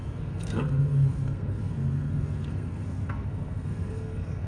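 Restaurant dining-room background: a steady low hum and murmur, with a light click about a second in and a few fainter ticks after.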